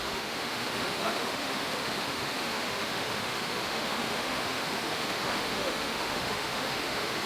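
Steady rush of a waterfall pouring into a rock pool.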